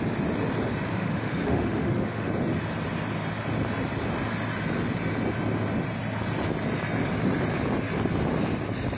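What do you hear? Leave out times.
Small diesel tractor engine running steadily while pulling a mouldboard plough through soil.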